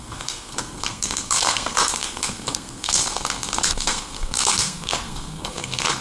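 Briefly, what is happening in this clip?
A crinkly metallized anti-static bag being opened and handled, giving irregular clusters of sharp crackles with short pauses between them.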